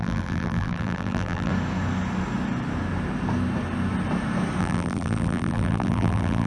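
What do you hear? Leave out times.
Two coupled CrossCountry Voyager diesel-electric trains pulling out along the platform: a steady low drone from their underfloor diesel engines, with wheels clicking over rail joints.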